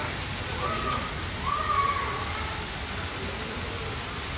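Steady hubbub of a busy shop, with faint distant voices and a brief louder pitched sound about two seconds in.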